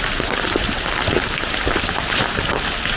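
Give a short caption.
Rain falling on a forest.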